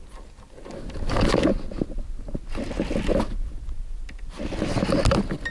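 Handling noise from a baitcasting rod and reel worked right against the camera while a hooked fish is fought: three bursts of rubbing and scraping, and a sharp knock about five seconds in.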